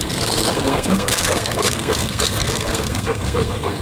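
A large dog panting quickly and steadily, about three to four breaths a second.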